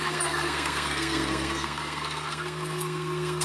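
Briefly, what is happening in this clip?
Komatsu D20P bulldozer's diesel engine working in repeated cycles.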